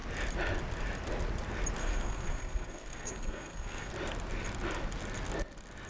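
Wind buffeting the microphone of a camera carried on a moving bicycle: a loud, rumbling rush that dips briefly near the end.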